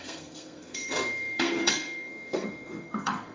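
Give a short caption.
Hard plastic parts of a ride-on toy motorbike being handled as a plastic wheel is fitted and a metal axle rod pushed through it: knocks and scraping of plastic on plastic and metal.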